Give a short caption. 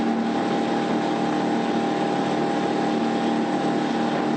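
Tow boat's engine accelerating hard to pull a barefoot water skier up out of the water.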